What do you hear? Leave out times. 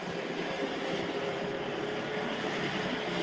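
Polaris XP 900 side-by-side engines running as they drift across a wet dirt lot.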